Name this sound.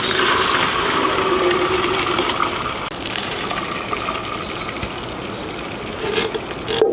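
pouring water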